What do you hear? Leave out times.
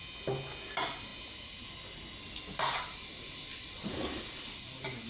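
Spoons clinking and scraping on metal plates as two people eat rice.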